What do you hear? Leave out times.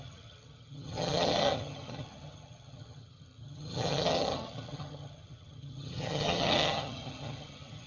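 Porsche Panamera 4S engine, parked, revved repeatedly from idle: about eight quick throttle blips, each rising sharply and falling back to idle, the later ones coming closer together.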